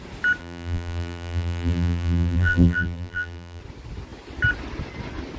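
Touch keypad of a BEBASIA keyless entry door lock beeping as a code is entered: six short, high beeps, unevenly spaced, two close together at the start, three in quick succession in the middle and one more near the end. Low handling bumps from the hand on the door, the strongest a little before the middle beeps.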